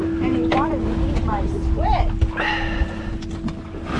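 A steady hum and a low wind rumble aboard a boat, with a few light clicks and knocks and brief voice sounds.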